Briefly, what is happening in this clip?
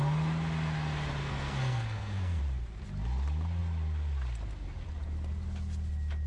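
Truck engine revving hard over and over.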